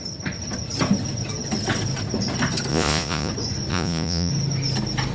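Caged birds moving about: scattered light knocks and brief wing flutters against the cage, over a steady high-pitched whine, with a low hum coming in near the end.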